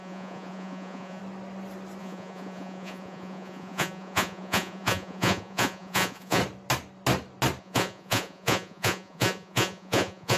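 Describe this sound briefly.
A hand hammer striking the edge of a thin sheet-steel panel clamped to a bench, bending the edge over.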